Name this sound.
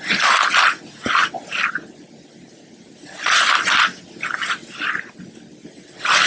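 crochet hook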